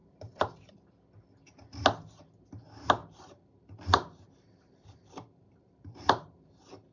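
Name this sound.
knife chopping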